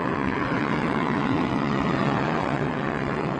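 Steady outdoor background noise, an even hiss and rumble with no distinct events.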